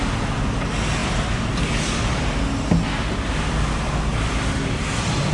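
Steady rushing background noise, heavy in the low end, with one short click a little past the middle.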